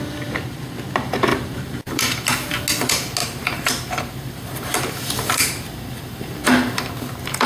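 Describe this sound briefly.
Irregular sharp metal clicks and taps from a small deep socket and hand tools working against a two-stroke engine's piston to push out the wrist pin.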